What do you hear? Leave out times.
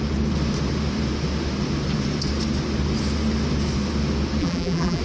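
Steady mechanical hum of an indoor shooting range's ventilation, with a couple of faint clicks; no shots are fired.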